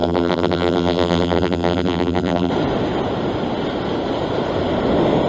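Ocean surf surging and washing over a rock ledge, a steady rush of water.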